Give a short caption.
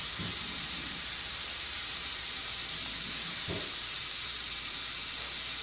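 A steady hiss throughout, with a few faint clicks as a surgical hand ratchet wrench turns a dental implant into the upper jaw.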